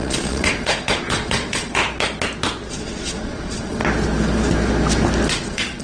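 A spice container shaken hard over a pot, giving rapid sharp knocks about five a second: a run of ten or so, a lone knock, then another run starting near the end.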